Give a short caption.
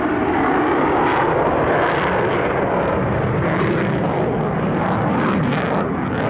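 Loud, continuous jet noise from the twin J79 turbojets of an F-4EJ Kai Phantom II flying a display maneuver.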